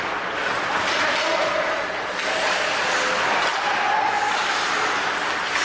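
Ice hockey game in play: a steady wash of skates scraping and carving the ice, with short shouts from voices over it.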